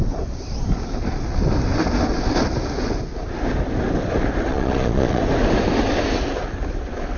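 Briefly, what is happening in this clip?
Wind rushing over an action camera's microphone during a run down a groomed ski slope, mixed with the hiss of the rider sliding over packed snow.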